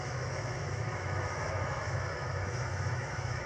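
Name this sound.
diesel locomotive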